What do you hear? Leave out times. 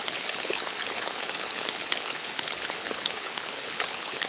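Steady rain falling: an even hiss with many small, sharp drop ticks scattered through it.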